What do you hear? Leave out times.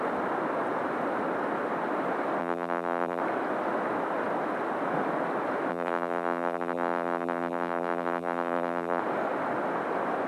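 Steady rush of flowing river water, an even noise that holds without change.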